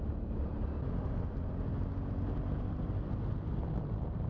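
Suzuki SV650S V-twin engine running at a steady cruising speed while riding, mixed with wind noise on the microphone.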